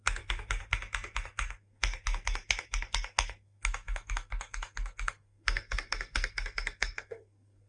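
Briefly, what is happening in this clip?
Typing on a Feker Alice 80 ergonomic mechanical keyboard.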